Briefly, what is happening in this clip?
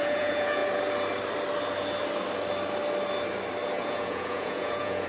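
CNC router spindle running and cutting grooves in a foam panel, with three saw-blade cutters mounted at once, while its dust extraction draws air: a steady rushing machine noise with faint steady whines.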